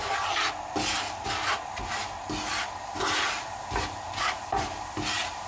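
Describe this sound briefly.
A wooden spatula stirs and scrapes spices in hot oil in a frying pan, in repeated strokes, over a faint steady sizzle.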